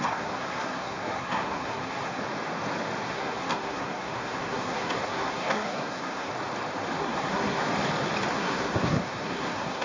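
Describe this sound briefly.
Water rushing past the hulls and wake of a sailing catamaran under way, mixed with wind on the microphone.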